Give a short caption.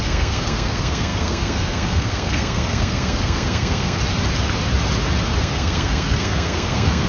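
Heavy rain pouring steadily onto pavement and foliage.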